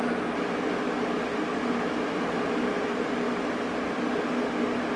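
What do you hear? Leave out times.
Steady hum of a running Amiga 3000 computer, its power-supply fan and drives spinning.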